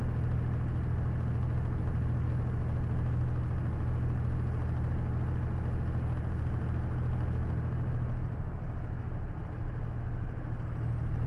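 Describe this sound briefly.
Semi truck's diesel engine droning steadily from inside the cab at highway speed.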